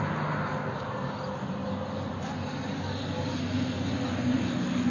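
Road traffic: a motor vehicle's engine humming steadily over a wash of traffic noise, its note rising somewhat in the second half.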